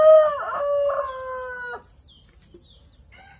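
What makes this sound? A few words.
rooster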